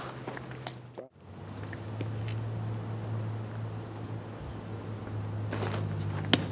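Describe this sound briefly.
Outdoor ball-field ambience: a steady high-pitched drone over a low hum, with a few sharp clicks.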